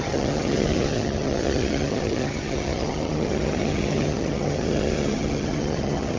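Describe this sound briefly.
Ocean surf breaking and washing over rocks at the foot of a sea cliff, a steady rush of water, with wind buffeting the microphone.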